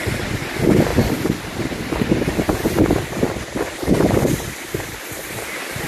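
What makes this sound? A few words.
wind noise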